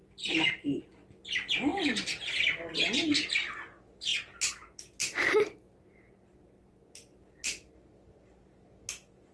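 A handheld lighter clicks several times to light a birthday candle: a quick run of sharp clicks about halfway through, the loudest near the middle, then two more single clicks later. Before that there is a short stretch of quick, high chirping ticks.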